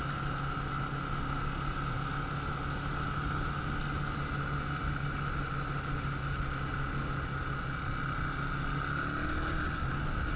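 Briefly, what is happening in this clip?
Quad (ATV) engine running at a steady pace while riding.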